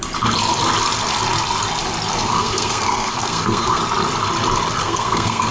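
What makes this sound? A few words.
water tap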